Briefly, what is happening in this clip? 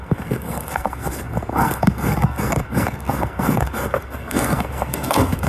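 A cardboard box and its packaging being handled and opened by hand: irregular rustling, scraping and sharp clicks.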